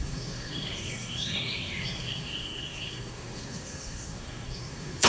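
A single shot from a Smith & Wesson Model 1917 revolver firing a .45 ACP 230-grain full-metal-jacket round, a sharp report about five seconds in, with a short echo dying away.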